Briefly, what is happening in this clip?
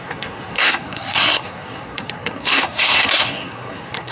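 Cordless power driver run in about ten short trigger bursts, spinning in the bolts that hold the cooling fan onto a Briggs & Stratton twin-cylinder engine's flywheel.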